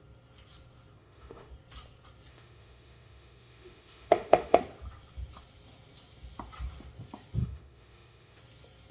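Kitchen handling sounds as a spatula scrapes Cool Whip out of its plastic tub into a plastic mixing bowl, with scattered light knocks. About four seconds in come three quick sharp taps, the loudest sounds here.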